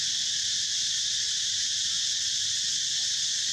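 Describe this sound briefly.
A chorus of insects droning loudly and steadily at a high pitch, without a break.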